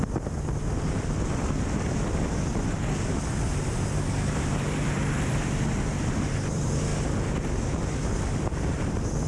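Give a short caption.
Motorcycle riding at steady highway speed, its engine running at a constant pitch under loud, continuous wind buffeting on the camera microphone.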